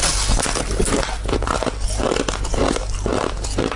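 Crisp crunching of a block of compacted shaved ice being bitten and chewed, a quick run of several crunches a second.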